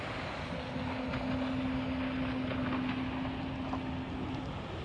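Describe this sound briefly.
A jet ski's engine running at speed, with the hiss of its spray and wind buffeting the microphone.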